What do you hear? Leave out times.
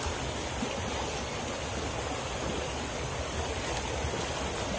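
Shallow rocky creek running steadily over stones.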